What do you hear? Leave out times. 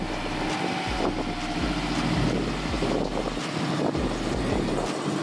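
Subaru Impreza flat-four engine running steadily just after being started.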